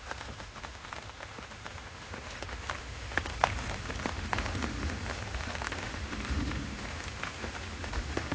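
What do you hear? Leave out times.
Rain falling on the fabric of a camouflage hunting ground blind, with many separate drops striking the material over a steady low rumble.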